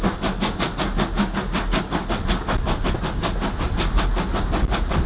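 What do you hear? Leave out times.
Steam-hauled passenger train running steadily behind BR Standard Class 2 2-6-0 locomotive 78022. The continuous rumble and clatter of the coaches' wheels on the rails mixes with the hiss of the locomotive's steam exhaust.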